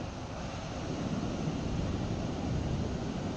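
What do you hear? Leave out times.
River cascades and a waterfall, white water rushing over rock ledges: a steady, loud rush of water.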